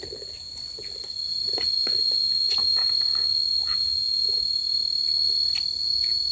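Steady high-pitched insect drone that swells about one and a half seconds in and then holds. Scattered light clicks and taps sound over it.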